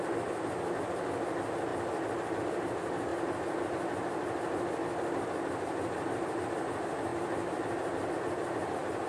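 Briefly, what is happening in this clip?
CC 206 diesel-electric locomotive's GE V8 engine idling steadily, heard close alongside the engine hood.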